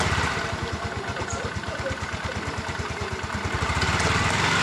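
Yamaha Mio i 125 scooter's single-cylinder engine idling just after starting, a little louder again near the end. The CVT transmission is running with the noise that the title puts down to worn transmission gear bearings.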